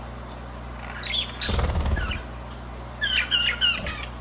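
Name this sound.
budgerigar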